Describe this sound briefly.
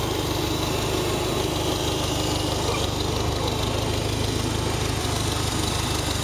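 A 1949 Farmall Super A tractor's four-cylinder gasoline engine running steadily at idle.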